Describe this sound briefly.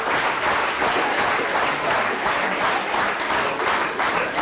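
Studio audience applauding, a dense even patter of many hands clapping.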